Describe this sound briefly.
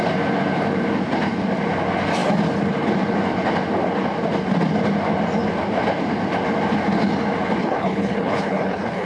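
Cabin sound of a Sanyo Electric Railway 5000 series train car running at speed: a steady rolling rumble of wheels on rails under a faint hum, with occasional sharp clicks.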